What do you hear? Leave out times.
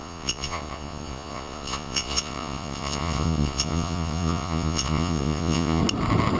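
Riding noise of a bicycle heard through a handlebar-mounted GoPro Hero 2.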